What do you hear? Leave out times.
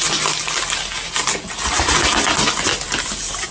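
A coffee bag being handled.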